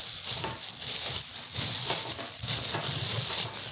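Thin plastic wrapping crinkling and rustling as it is handled and pulled off a food processor's bowl.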